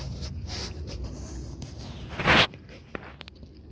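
Rustling handling noise, with one short, much louder rustle about two and a half seconds in and a few light clicks just after it.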